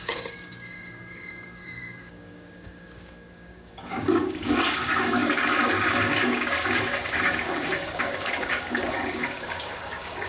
Sound effects > Natural elements and explosions
WATRPlmb flush toilet water MPA FCS2
water, toilet, flush